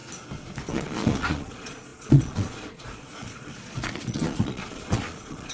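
Karelian bear dog puppy's paws thudding and scrambling on a carpeted floor as it pounces after a laser dot: a run of irregular thumps, the loudest about two seconds in.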